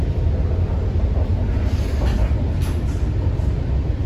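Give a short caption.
MTR Kwun Tong Line C-train heard from inside the passenger car while running between stations: a steady low rumble of wheels on track and running gear.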